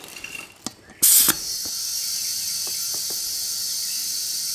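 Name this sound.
air chuck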